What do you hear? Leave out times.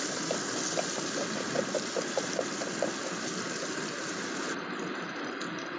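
Sliced onions and spices sizzling in oil in a small steel camping pot.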